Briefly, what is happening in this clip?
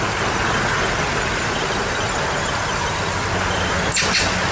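Birds chirping outdoors.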